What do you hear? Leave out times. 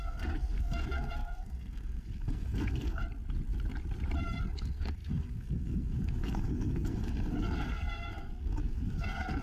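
Mountain bike ridden fast down a rocky dirt trail, heard from a rider-mounted action camera: a steady rush of wind and tyre noise with knocks and rattles as the bike rolls over rock. A high-pitched whine from the bike comes and goes several times.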